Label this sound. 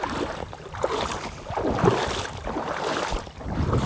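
water splashing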